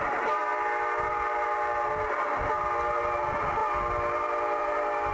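A Galaxy DX-98VHP radio's speaker carrying a strong signal on channel 19. It plays a sustained horn-like chord of several tones that shifts to new pitches every second or two.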